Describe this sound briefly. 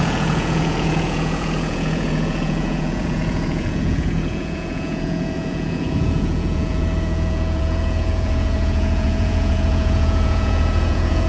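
Komatsu PC28UU-2 mini excavator's diesel engine idling steadily.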